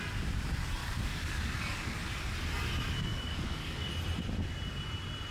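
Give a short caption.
Congested road traffic in a jam on wet pavement: engines rumbling and tyres hissing, with vehicle horns honking again and again, some short beeps and some held blasts.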